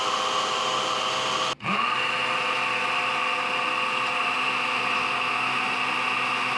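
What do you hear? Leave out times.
Immersion (stick) blender running at the bottom of a mug of milk and sunflower oil, emulsifying it into mayonnaise: a steady motor whine.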